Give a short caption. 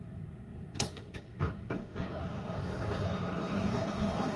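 Canon imageRUNNER 2202 copier being switched on.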